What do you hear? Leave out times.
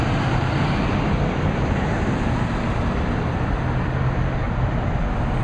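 Emergency vehicle siren holding a high steady tone.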